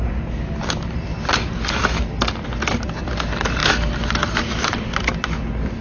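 Boxed hairbrush packaging being handled: a run of sharp clicks and taps of cardboard and plastic packaging, the loudest about a second in, over a steady low hum.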